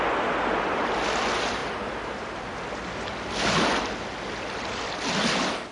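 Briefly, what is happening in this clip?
Sea surf: waves washing in and breaking on the shore in rising and falling swells.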